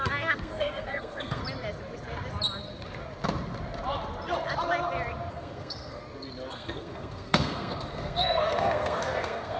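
Volleyball rally on a hardwood gym court. The ball is struck hard twice, about three and a half and seven and a half seconds in, amid players' shouts and calls.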